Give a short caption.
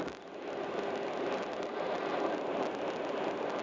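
Steady road and tyre noise of a car travelling at freeway speed.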